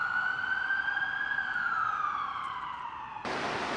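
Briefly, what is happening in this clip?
Fire engine siren sounding a slow wail.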